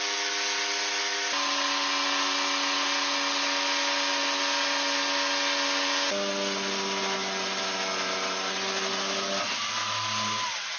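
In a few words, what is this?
jigsaw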